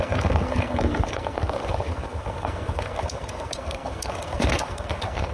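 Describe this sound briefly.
Wind rumbling on the microphone of a moving bicycle.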